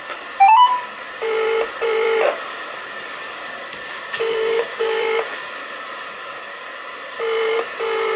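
Ringback tone of an outgoing phone call heard through a smartphone's loudspeaker: a double ring, two short buzzing tones close together, repeating about every three seconds, three times, while the call waits to be answered. About a second in, a short rising run of beeps sounds as the call connects.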